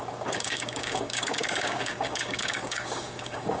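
Hands handling small plastic parts at a drill press: three quick clusters of light clicks and rattles.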